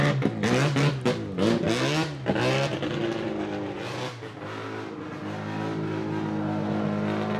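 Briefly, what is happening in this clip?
Mazdaspeed March 84G's twin-turbo 13B rotary engine blipped repeatedly.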